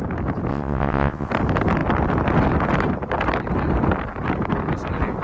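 Wind blowing across the microphone: a steady low rush of noise that swells and dips unevenly.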